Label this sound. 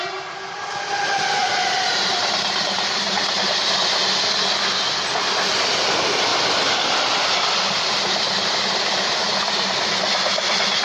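freight train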